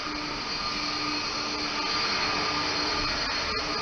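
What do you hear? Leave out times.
Airport apron noise on an open rooftop.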